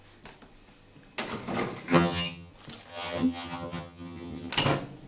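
A plastic freezer drawer is pulled open and rummaged through. It makes a run of scraping knocks and rustling of frozen packets, the loudest about two seconds in, after a quiet start with a faint low hum.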